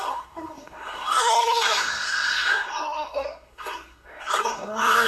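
Infant crying: a run of long, high-pitched wails, each rising and then falling in pitch, with short pauses between.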